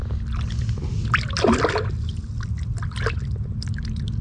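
Water splashing and dripping, with one louder splash about one and a half seconds in and scattered small drips after it.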